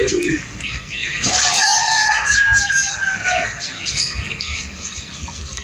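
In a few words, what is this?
rooster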